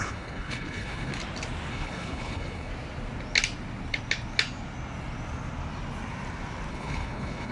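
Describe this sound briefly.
Hooded crows cawing.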